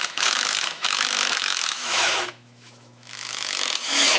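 Cordless drill-driver with a socket spinning out the bolts of a manual transmission's front bearing retainer: one run of about two and a half seconds, a short pause, then a second run of about a second near the end.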